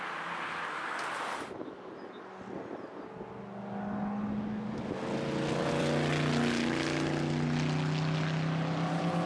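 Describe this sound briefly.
Several racing car engines at full throttle on a circuit, overlapping as the cars follow one another. Their pitch rises steadily over long pulls and drops at a gearchange.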